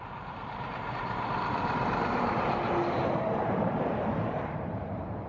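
A road vehicle passing by, growing louder to a peak around the middle and then fading away.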